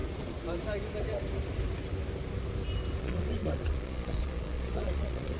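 Car engines idling: a steady low rumble with a faint steady hum above it, and brief snatches of distant voices.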